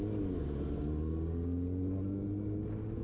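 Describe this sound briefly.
Yamaha FZ6's 600cc inline-four engine heard from on the bike while riding, accelerating up through the gears: the pitch climbs in each gear and drops sharply at each upshift.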